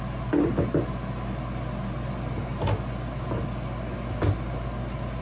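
Clunks of a rifle and its metal parts being handled and set down on a workbench gun vise: one sharp knock about half a second in, two lighter ones right after, then two softer knocks later.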